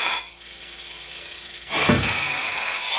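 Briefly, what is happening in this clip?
Compressed air hissing into the hydraulic cylinder of a home-built log splitter to drive the ram in. Two long bursts of hiss.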